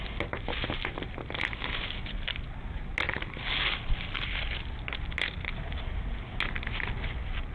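Broken concrete pieces and gravel being scooped and moved by a gloved hand, the chunks knocking and clattering together in irregular sharp clicks.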